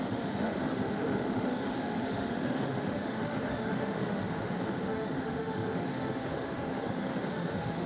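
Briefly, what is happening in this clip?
Motorised carpet-washing machine running steadily as its brush scrubs a soaked rug, with water spraying from a hose onto the carpet.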